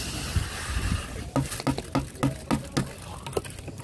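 Dry rice sliding out of a plastic bucket into a pot of boiling water with a fading hiss, then six quick, sharp knocks about a quarter-second apart.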